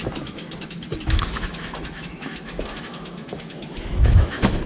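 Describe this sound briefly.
BMX rear hub ratchet clicking rapidly and evenly as the bike coasts.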